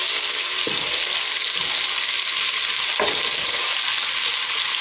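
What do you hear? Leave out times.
Flour-coated meatballs sizzling as they fry in oil in a pot, a steady hiss.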